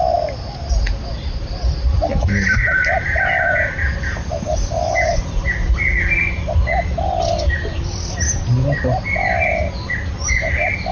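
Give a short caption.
Birds calling.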